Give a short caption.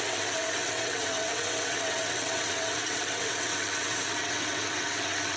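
Beko WM5100S front-loading washing machine running, its drum motor giving a steady hum with a whine that wavers up and down in pitch while the laundry tumbles.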